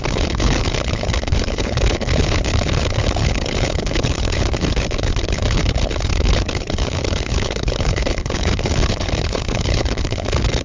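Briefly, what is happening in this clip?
Bicycle coasting fast down a gravel road: heavy wind buffeting on the bike-mounted camera's microphone, mixed with a dense crackle of tyres on loose stones, loud and steady.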